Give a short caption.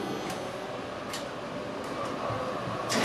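Z3-class tram running, heard from inside the passenger saloon: a few sharp wheel clicks.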